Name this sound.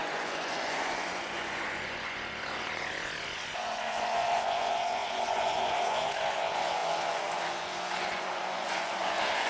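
race car engine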